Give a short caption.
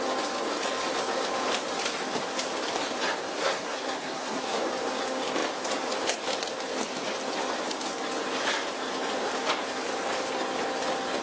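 Tuna fishing boat's machinery running: a steady hum at one unchanging pitch under a constant hiss, with continuous rapid clicking and rattling.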